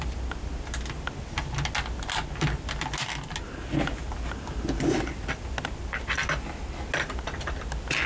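Irregular small clicks and taps of the hard plastic Kenner M.A.S.K. Firecracker toy pickup being handled. A couple of sharper clicks come about two and three seconds in, and a cluster comes near the end.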